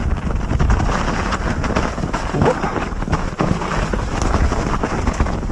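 Kona Process 134 DL full-suspension mountain bike riding down a snowy trail: low wind rumble on the microphone, tyres over snow, and frequent clicks and rattles from the bike.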